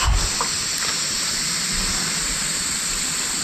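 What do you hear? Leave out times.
Steady high-pitched insect chorus.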